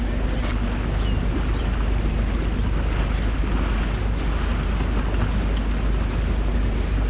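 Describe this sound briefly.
Boat under way: a steady engine drone with water rushing along the hull and wind buffeting the microphone.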